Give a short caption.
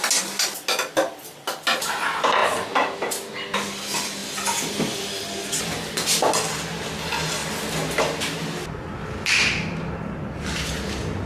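Dry, hollow reed canes clattering and knocking against one another and on a tile floor as they are gathered and handled, in a series of sharp, irregular knocks.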